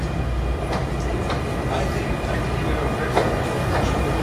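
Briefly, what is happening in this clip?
New Jersey Transit Arrow III electric multiple-unit train arriving at the platform, a steady low rumble growing slowly louder as it draws close and runs past, with a few scattered clicks.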